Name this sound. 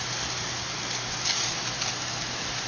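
water stream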